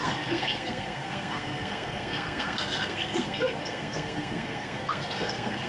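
Milk being poured from a bowl into small plastic cups: a faint trickle with scattered light drips and taps.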